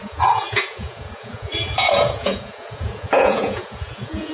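Stainless-steel kitchenware clinking: a steel spoon and steel containers knocking against each other and the pot in a few separate clinks. The loudest come about two and a quarter and three seconds in.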